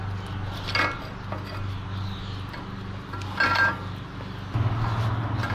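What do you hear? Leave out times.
A metal scraper and rag work over the greasy steel support shaft and welded collar. Faint scraping and wiping is broken by three sharp metallic clinks.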